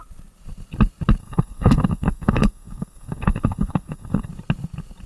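Mountain bike jolting fast over a rough dirt trail: irregular knocks and rattles from the bumps, heard close through the onboard camera, over a low rumble.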